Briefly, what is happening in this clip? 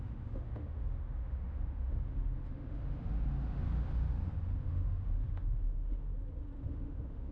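City street noise recorded from a moving bicycle: a steady low rumble from the ride.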